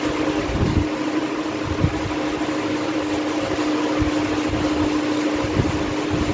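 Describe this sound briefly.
Cloth duster rubbing across a chalkboard as it is wiped clean, in irregular strokes over a steady room hum.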